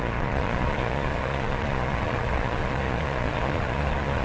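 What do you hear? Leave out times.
A steady, unchanging hum and hiss with a few faint held tones in it, and no separate events.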